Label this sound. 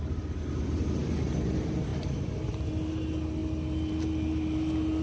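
pump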